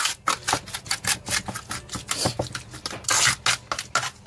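A spoon stirring a wet onion-and-garlic marinade in a stainless steel bowl, with quick, irregular clinks and scrapes against the metal.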